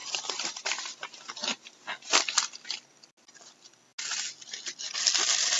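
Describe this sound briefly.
A mailed package being opened and unpacked by hand: irregular crinkling and rustling of its wrapping.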